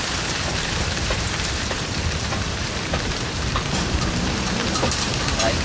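Steady, even hiss of background noise with a few faint ticks.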